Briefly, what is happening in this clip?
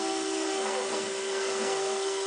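Rotary tool spindle of a hobby C-Beam CNC router running with a steady high whine, while the machine's stepper motors whine in repeated rising and falling glides as the axes speed up and slow down.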